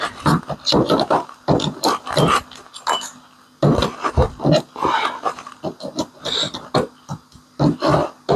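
Pliers gripping and pulling fixed aluminium pin-screws out of the plastic housing of an automatic transfer switch: an irregular run of sharp clicks and short scrapes.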